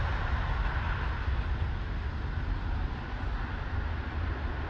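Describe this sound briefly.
Jet airliner's engines, a deep rumble that fades steadily as the aircraft moves away.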